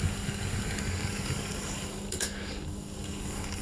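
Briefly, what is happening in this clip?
Hornby 00 gauge Black 5 model steam locomotive running past on its track.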